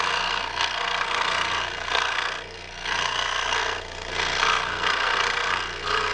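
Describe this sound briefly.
Dremel scroll saw running, its reciprocating blade cutting through a carbon fiber sheet, with a steady motor hum underneath.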